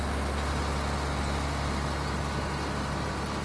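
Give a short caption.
Diesel engine powering a Haybuster IG10 pull-type tub hay grinder, running steadily with a deep hum.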